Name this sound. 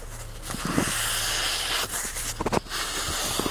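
hiss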